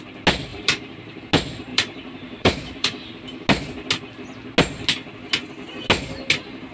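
Sledgehammer blows on a red-hot sword blade on a steel anvil, hand-forging the blade, about one heavy ringing strike a second. Each heavy blow is followed about a third of a second later by a lighter metallic strike.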